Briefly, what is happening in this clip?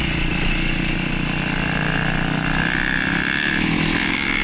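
Yamaha YFZ450R quad's single-cylinder four-stroke engine running under way, revs rising and falling as it is ridden over rough ground.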